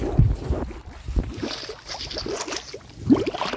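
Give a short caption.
Gas bubbling up through a muddy puddle, gurgling irregularly as the bubbles break the surface. The gas is taken for natural gas escaping from the ground.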